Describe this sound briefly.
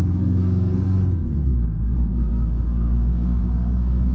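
A 1968 Volkswagen Baja Bug's air-cooled flat-four engine running as the car drives, heard from inside the car.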